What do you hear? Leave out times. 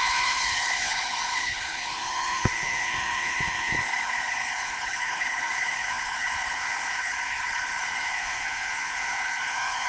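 DJI Avata drone hovering, its ducted propellers giving a steady multi-pitched whine that wavers slightly as it holds position.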